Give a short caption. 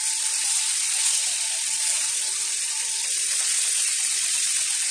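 Crab curry frying in a nonstick wok, a steady sizzle throughout.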